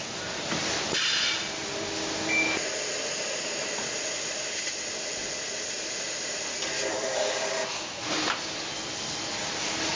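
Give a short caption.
Automatic bar unloader on a lathe running: a steady hiss that cuts off suddenly and comes back several times.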